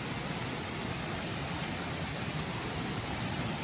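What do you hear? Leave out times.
Steady rush of water from a rocky jungle stream and the waterfall upstream, an even noise with no distinct events.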